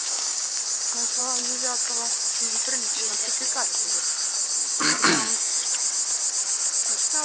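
Cicadas chirring in a dense, steady, high-pitched chorus with a fast pulsing texture. Faint voices and one brief louder sound come through about four and a half seconds in.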